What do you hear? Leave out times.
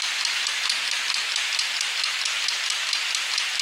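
Mechanical wind-up kitchen timer ticking.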